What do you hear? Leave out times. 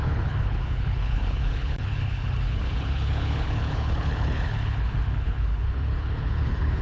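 Motor scooter riding along a road.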